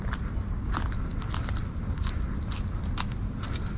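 Footsteps crunching on dry leaves and grit on asphalt, a few irregular crunches a second, over a steady low rumble of wind on the microphone.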